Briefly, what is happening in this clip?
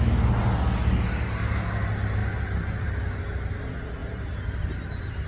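Tractor engine running as it pulls a hay rake through cut hay, growing fainter as it moves away.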